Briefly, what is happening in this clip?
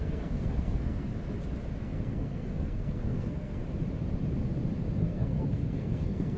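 Ocean surf breaking on a sandy beach, a steady low rumble of waves with wind buffeting the microphone.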